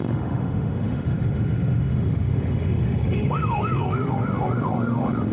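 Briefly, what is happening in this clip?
A stream of Harley-Davidson V-twin motorcycles rumbling past at parade pace, with a siren sounding over them.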